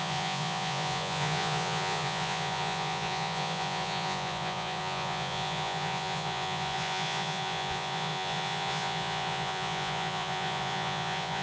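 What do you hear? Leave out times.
Multirotor quadcopter's electric motors and propellers hovering.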